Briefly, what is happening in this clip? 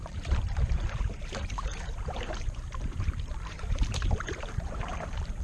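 Wind buffeting the microphone as a steady low rumble, with small waves lapping and slapping irregularly against the plastic hull of a Pelican Challenger 100 kayak.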